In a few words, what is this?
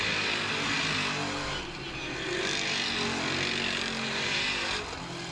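race car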